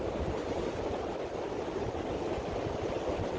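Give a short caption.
Ocean surf breaking on a sandy beach: a steady, continuous wash of noise.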